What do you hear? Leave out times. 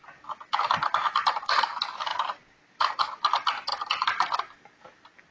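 Typing on a computer keyboard: rapid key clicks in three bursts with short pauses between them.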